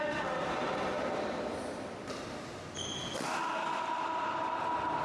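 Badminton rally in an echoing sports hall: two sharp racket strikes on the shuttlecock about a second apart, the second the louder. After it a steady pitched tone holds for the last two seconds.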